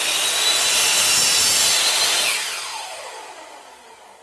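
Skil compound miter saw running and cutting through a wooden board at a 45-degree miter. About two and a half seconds in, the motor is switched off and its whine falls in pitch and fades as the blade spins down.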